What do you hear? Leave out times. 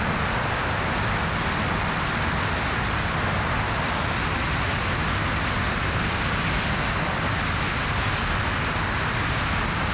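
Steady rush of airflow over a wing-mounted camera, mixed with the low drone of the Cessna 140A's engine and propeller in flight.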